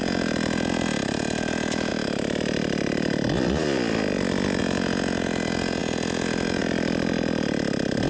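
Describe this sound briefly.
Husqvarna 266 XP two-stroke chainsaw cutting a log at full throttle.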